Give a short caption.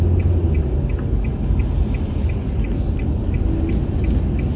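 A car driving, picked up by a dashboard camera inside the cabin: a steady low road and tyre rumble.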